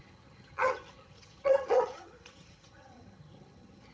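Three short, sharp vocal calls: one a little under a second in, then two close together at about a second and a half to two seconds, the loudest of the three.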